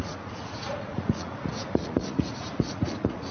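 Marker pen writing on a whiteboard: a quick run of short scratchy strokes, with light knocks as the tip is set down on the board.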